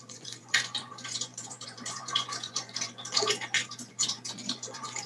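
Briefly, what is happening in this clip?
Soundtrack of a video artwork: fairly faint, rapid, irregular clicking and ticking with a dripping, watery character.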